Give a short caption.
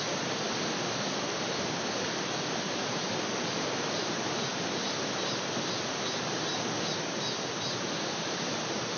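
A rocky mountain stream flowing, a steady rush of water over stones.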